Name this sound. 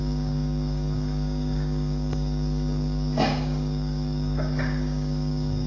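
mains hum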